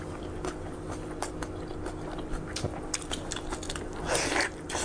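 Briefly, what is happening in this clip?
Close-up eating sounds: crunchy bites into crisp roasted food and chewing.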